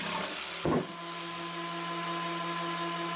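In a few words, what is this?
power tool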